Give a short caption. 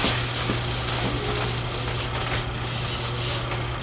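Handheld whiteboard eraser wiping marker off a whiteboard: a dry rubbing swish in irregular strokes, some sharper swipes standing out among the steady scrubbing.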